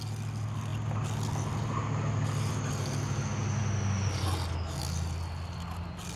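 Hot Wheels Porsche Taycan Turbo S die-cast toy car rolling across a flat board after a push, its wheels giving a steady rumble. A thin whine slowly falls in pitch as the car slows.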